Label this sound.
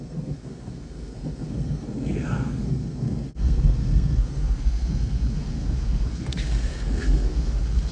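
thunderstorm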